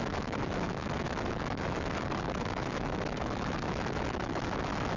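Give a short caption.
Loud, steady rush of wind and road noise from a vehicle driving along an airport runway, with wind buffeting the microphone.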